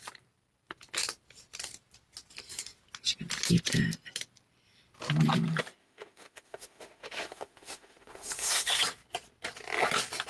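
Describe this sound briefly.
Wrappers and paper being torn open and crinkled in a run of short rustling bursts, from unwrapping home pregnancy tests.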